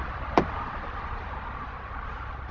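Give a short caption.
Steady rumble of passing road traffic.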